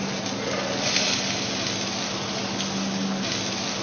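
Shallots and cranberries sizzling in olive oil in a frying pan, a steady hiss, over a steady low hum.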